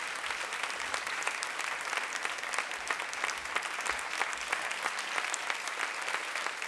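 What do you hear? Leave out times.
Theatre audience applauding.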